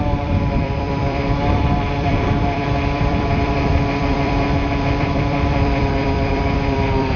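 Radio-controlled FPV model airplane's motor and propeller heard from its onboard camera: a steady, multi-toned whine that dips slightly in pitch at the start and then holds, wavering a little, over a low rumble.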